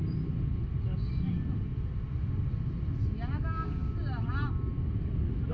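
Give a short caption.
Steady low rumbling background noise of a busy outdoor street market.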